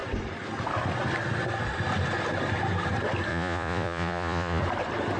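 Bathtub faucet running steadily, its stream pouring and splashing over a wet puppy as hands scrub its coat in the tub water.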